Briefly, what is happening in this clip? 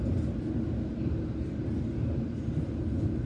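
Metropolitan line S Stock train running on the track, heard from inside the carriage: a steady rumble of wheels on rails with small irregular knocks.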